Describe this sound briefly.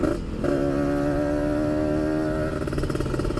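Kawasaki Ninja 150 RR's two-stroke single-cylinder engine under way, its pitch climbing several times as it revs up through the gears, with short dips at the gear changes. Steady wind noise runs underneath.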